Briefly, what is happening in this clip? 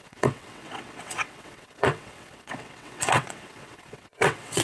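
Small plastic HIMI gouache cups being pulled out of a plastic palette tray and set down on a table: about a dozen light, irregularly spaced plastic clicks and knocks.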